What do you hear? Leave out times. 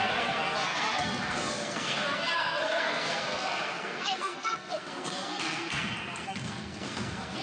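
A basketball bouncing on a gym floor during a children's game, in a large echoing hall, with spectators and young players talking and calling out throughout.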